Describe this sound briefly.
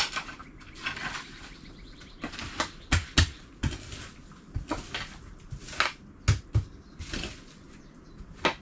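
Straw hand broom sweeping a muddy earth and dung floor: many short, dry swishes at an uneven pace, with a few louder scrapes and knocks as the sweepings are pushed into a dustpan.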